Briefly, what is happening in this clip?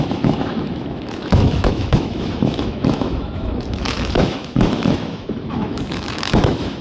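Aerial firework shells bursting one after another: a series of sharp bangs, each with a rolling echo, with a steady rumble and crackle between them.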